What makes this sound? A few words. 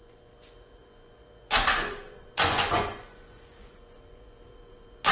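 arbor press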